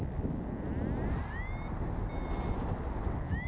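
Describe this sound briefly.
Paragliding variometer giving its climb tone: short, high, repeated beeps, each run opening with an upward chirp and coming in two runs, signalling rising air. Heavy wind rushes over the microphone throughout.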